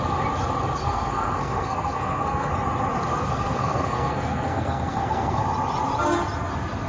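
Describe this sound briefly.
Stir-frying leafy greens in a steel wok: a metal spatula scraping and clanking against the wok over steady sizzling and burner noise.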